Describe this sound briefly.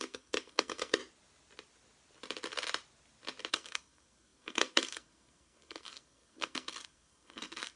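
Close-up crunchy chewing of an Asian forest scorpion's claw.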